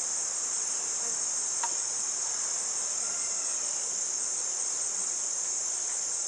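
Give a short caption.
Steady, high-pitched chorus of insects chirring without a break.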